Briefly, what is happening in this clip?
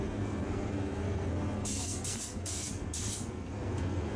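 Air-fed gravity-feed spray gun hissing in a series of bursts as the trigger is pulled and released.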